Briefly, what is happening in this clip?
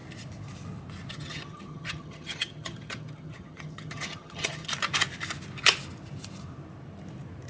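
A small paperboard soap box handled and opened by hand.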